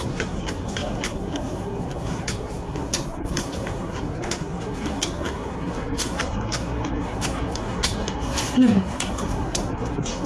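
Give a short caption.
Close-miked chewing of braised pork trotters.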